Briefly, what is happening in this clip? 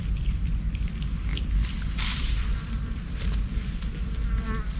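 Dry leaf litter crackling and rustling as lemurs move about on the forest floor, with insects buzzing.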